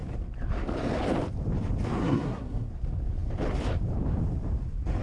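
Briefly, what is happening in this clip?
Wind buffeting the camera microphone of a skier moving downhill.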